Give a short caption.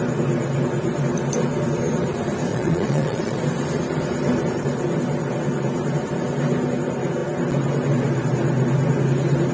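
Steady low machine hum of a workshop motor running throughout.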